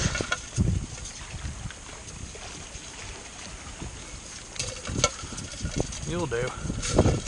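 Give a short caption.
Wind buffeting the microphone, mixed with footsteps in wet mud and marsh grass.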